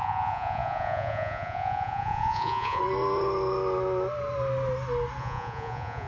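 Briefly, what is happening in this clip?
Ambulance siren wailing in slow rising and falling sweeps.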